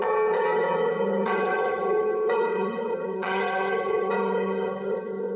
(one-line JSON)
{"title": "Rue du Temple, La Ferté-Vidame, France - La Ferté Vidam - Église St-Nicolas", "date": "2019-11-15 11:00:00", "description": "La Ferté Vidam (Eure-et-Loir)\nÉglise St-Nicolas\nLa volée Tutti", "latitude": "48.61", "longitude": "0.90", "altitude": "250", "timezone": "Europe/Paris"}